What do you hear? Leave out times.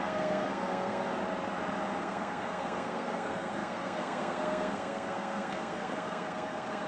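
A log truck's engine runs steadily with raised revs to power its loader crane's hydraulics, giving a constant hum and whine. Over it come a few knocks of logs in the grapple as they are loaded onto the timber trailer.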